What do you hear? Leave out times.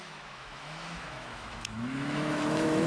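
Cars on a snowy ice track. First a car's engine runs under heavy hiss.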